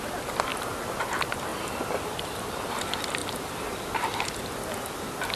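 Soft wet squishing and scattered small clicks of vegetable pieces being turned by hand in a thick spiced marinade, over a faint steady hiss.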